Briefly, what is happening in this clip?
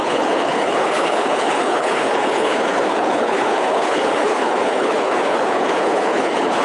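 New York City subway train running through the station alongside the platform: a loud, steady rumble and rattle of wheels on rail with a faint high-pitched whine.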